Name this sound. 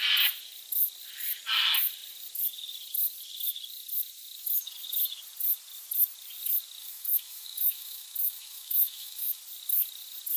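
cricket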